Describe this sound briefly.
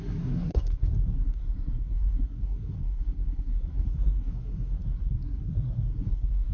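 Car cabin noise while driving on a wet road: a steady low rumble of engine and tyres, heard from inside the car.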